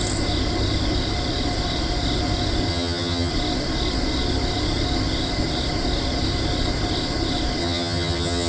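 A steady, evenly pulsing chorus of singing insects, with two brief, loud, high-pitched chirps, one about half a second in and one near the end.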